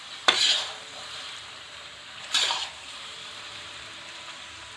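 Metal spoon stirring thick white sauce pasta in a steel kadhai: a sharp clink against the pan about half a second in and a short scrape at about two and a half seconds, over a soft steady sizzle.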